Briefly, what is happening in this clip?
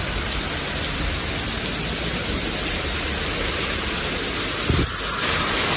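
Heavy downpour: a steady hiss of rain falling on the street and cars.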